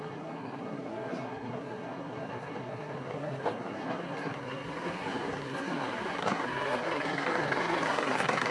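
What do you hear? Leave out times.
Miniature joy train running on its small track, growing steadily louder as it approaches and its locomotive passes close by, with a few sharp clicks along the way.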